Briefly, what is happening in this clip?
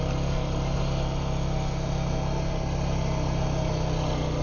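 Quad (ATV) engine running, its pitch rising and falling with the throttle.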